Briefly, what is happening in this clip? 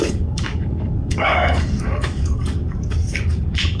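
A person chewing noodles and slurping hot noodle-soup broth from a spoon, with small mouth and utensil clicks.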